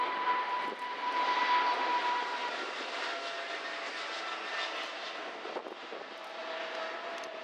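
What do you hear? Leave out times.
Jet airliner engines across several edited shots.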